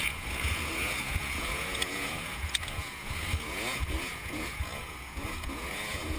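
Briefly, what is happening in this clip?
Dirt bike engine heard from the rider's helmet, revving up and falling back again and again as it is ridden hard over rough ground, over heavy wind rumble on the microphone.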